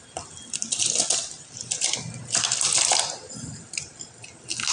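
Soaked broken basmati rice being tipped from a glass bowl into hot milk in a steel kadhai: soft wet scraping and splashing in three short bursts, about a second in, in the middle and just before the end.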